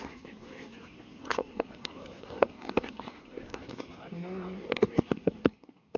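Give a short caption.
A scatter of sharp clicks and knocks from a phone camera being handled and mounted on a tripod, over faint speech from a video playing in the background.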